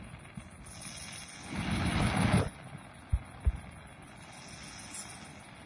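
Fireworks display heard through a mobile phone: a rushing swell of noise about one and a half seconds in that lasts about a second, then two short dull thumps of firework bursts soon after.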